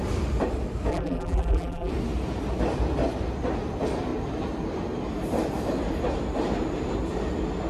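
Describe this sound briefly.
R62 subway train pulling into an underground station, its cars running past with a steady rolling noise of steel wheels on rail and repeated clicks as the wheels cross rail joints.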